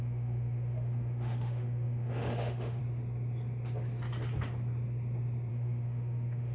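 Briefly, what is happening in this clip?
Clear acrylic stamp block tapped again and again on ink pads while inking a leaf stamp.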